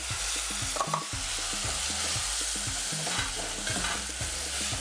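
Wooden spoon stirring tripe and green peppers in a metal pot over the heat: the stew sizzles steadily while the spoon scrapes and knocks against the pot.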